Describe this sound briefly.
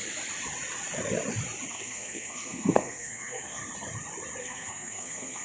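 River water running steadily over rocks.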